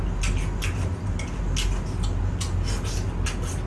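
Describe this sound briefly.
Close-miked chewing of crispy fried chicken.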